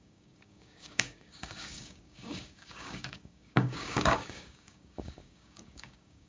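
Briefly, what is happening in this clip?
Pages of a small paper booklet being flipped and handled: soft rustles and light clicks.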